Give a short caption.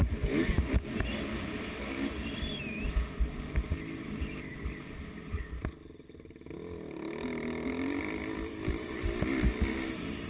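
Motocross dirt bike engine revving up and down as it is ridden hard, with its pitch rising and falling through the gears.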